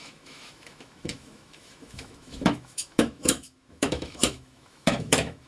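Irregular light knocks and clicks of things being handled on a table, about ten in all, most of them between a second and five and a half seconds in.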